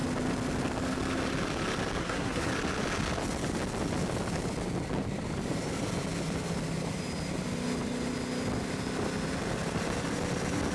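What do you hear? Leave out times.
Supercharged, fuel-injected AC Cobra engine at speed on a road course, heard from the open cockpit.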